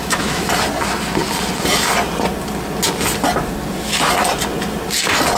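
A spatula stirring a heap of granulated sugar into thick cranberry jam in a heavy pot, with scattered scrapes and light knocks against the pot's sides.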